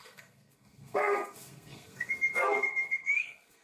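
A dog barking twice, about a second and a half apart, with a thin high whine held through the second bark and rising at its end.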